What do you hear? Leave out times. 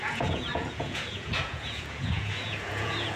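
Chickens clucking.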